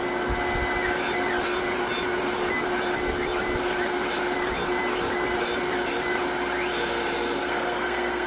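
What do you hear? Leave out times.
Tormach Personal Surface Grinder running: a steady hum from the spinning wheel.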